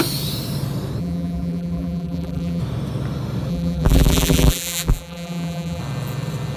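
TIG welder repairing the cracked thermostat-housing mount on a cast-iron cylinder head with silicon bronze rod: a steady electrical hum, broken about three and a half seconds in by a loud crackling burst lasting under a second, then a sharp click.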